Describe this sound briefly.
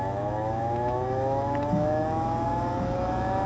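Magnavox top-loading laserdisc player spinning up a disc: a whine made of several tones rising steadily in pitch.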